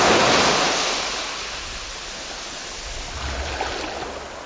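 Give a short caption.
Ocean surf.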